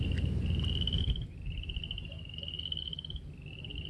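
Frogs calling in high, pulsing trills, each lasting under a second, one after another with short gaps. A low rumble underneath is loudest at first and drops away about one and a half seconds in.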